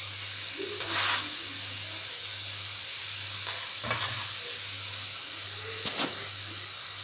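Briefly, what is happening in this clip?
Paratha frying in oil in a non-stick frying pan, sizzling steadily.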